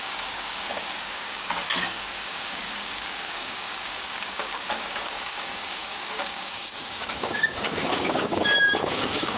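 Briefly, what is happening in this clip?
Steam locomotive hissing steadily while standing.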